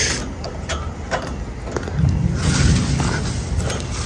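Light rustling and a few small snaps of dry vine and grass stems being pulled from the louvered metal grille of an AC condenser, with a low rumble from about halfway through.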